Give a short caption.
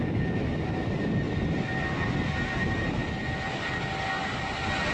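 Jet engines of a Boeing 787-9 taxiing at low thrust: a steady whine over a low rumble.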